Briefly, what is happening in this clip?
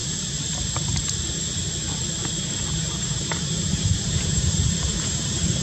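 Steady high-pitched drone of insects in the forest, over a low rumble, with a few faint ticks.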